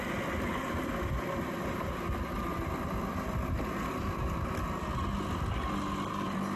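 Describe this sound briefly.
Diesel engine of an old Komatsu D31P crawler bulldozer running steadily at work.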